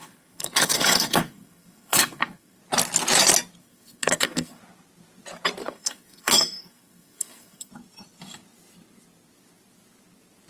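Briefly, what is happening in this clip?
Scale-model parts clattering and clinking as they are handled and shifted about.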